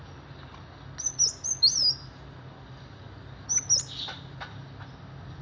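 Kolibri wulung sunbird singing: two short bursts of high, sharp chirping notes that swoop quickly up and down, about a second in and again about three and a half seconds in. A faint steady low hum runs underneath.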